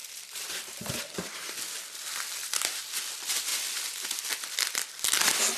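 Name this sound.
bubble wrap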